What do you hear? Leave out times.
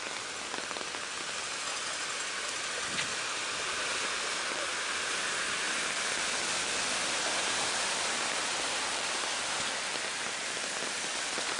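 Heavy rain pouring steadily onto a flooded street, splashing into the standing water.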